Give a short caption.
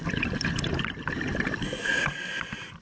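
Scuba diver breathing through a regulator underwater: stretches of bubbling, gurgling exhaled air alternate with quieter gaps in slow breathing cycles.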